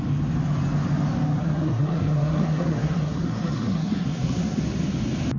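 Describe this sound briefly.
A field of Street Stock race cars running together, with a steady engine note.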